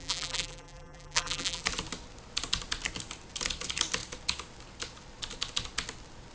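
Computer keyboard typing in short bursts of keystrokes with brief pauses between them.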